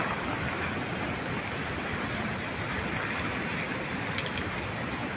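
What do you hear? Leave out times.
Wet snow avalanche pouring down a stream gully: a steady rushing noise that holds even throughout.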